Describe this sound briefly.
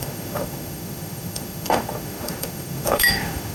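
Measuring spoon scraping and clinking against a small spice jar as a teaspoon of spice is scooped out: a few light clinks.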